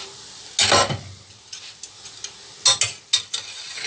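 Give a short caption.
Yoyo doughnut rings deep-frying in a pan of oil with a faint, steady sizzle, broken by several sharp clinks and knocks of metal utensils against cookware.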